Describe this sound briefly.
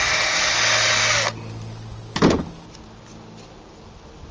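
A portable drill spins a coarse-grit 1-inch sanding drum against the inside of a wooden handle's hole, a steady abrasive hiss over the motor's hum.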